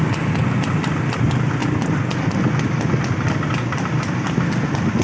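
A racing horse's hooves clip-clopping at a fast, regular trot, about three hoofbeats a second, over a steady low rumble.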